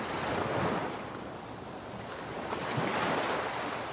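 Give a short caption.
Ocean surf.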